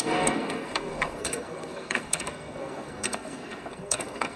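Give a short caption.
Hand ratchet wrench clicking in quick, uneven runs as the 10 mm bolts of a car door check strap are tightened.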